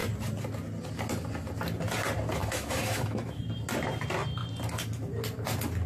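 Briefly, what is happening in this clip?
A small cardboard product box being opened and a clear plastic packaging tray slid out of it: irregular clicks, taps and rustles of cardboard and plastic.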